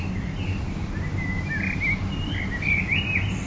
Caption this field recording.
Early Morning singing Birds on a camping ground in Lazise, Italy.